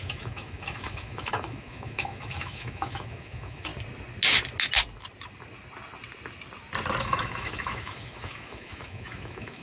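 Soju trickling from a glass bottle into a metal camping mug. About four and a half seconds in, a drink can's pull tab cracks open sharply with two quick clicks. About two seconds later, the canned drink is poured into the mug with a brief fizzing splash.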